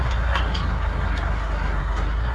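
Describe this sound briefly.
Kubota compact tractor's diesel engine running steadily while working, with a whine that rises and falls in pitch over the engine.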